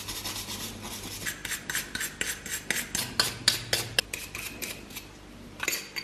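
Small brass-bristle brush scrubbing wet, rusty metal coffee grinder parts: quick rasping strokes, about four a second, with a short pause about five and a half seconds in.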